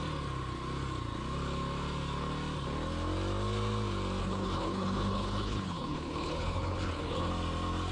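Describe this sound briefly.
Kawasaki KLX300 single-cylinder four-stroke dirt bike engine running under load, its revs rising and falling again and again with the throttle.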